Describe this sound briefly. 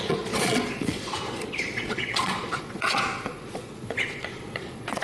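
Plastic poultry waterer being handled: the green base is worked onto the water jug and the waterer is set down, giving a series of plastic knocks and clicks. Faint duckling peeps are heard in between.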